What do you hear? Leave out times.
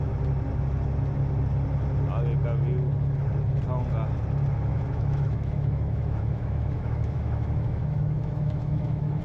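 Truck engine running steadily while driving, heard from inside the cab as a loud low drone.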